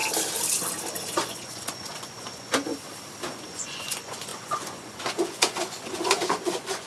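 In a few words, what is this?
running water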